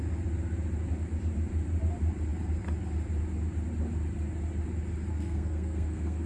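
A steady low background rumble, unchanging throughout.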